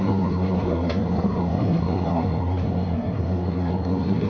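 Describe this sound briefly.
DB class E 10 electric locomotive, built 1958, running at speed, heard from the driver's cab: a steady hum and whine of the running gear and blowers over the noise of wheels on the rails, with scattered faint clicks.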